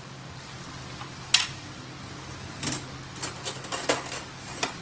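Metal cutlery clicking and clattering in a kitchen drawer as metal chopsticks are picked out: one sharp knock about one and a half seconds in, then a run of clicks from about three to five seconds in, over a low steady hum.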